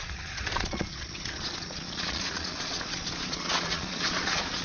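Mountain bike rolling over a wet, muddy dirt trail: continuous tyre and ground noise with frequent crackles and clicks.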